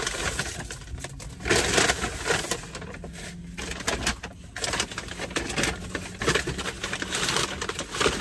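Paper takeout bag crinkling and rustling in repeated bursts as hands dig through it and pull out paper-wrapped food.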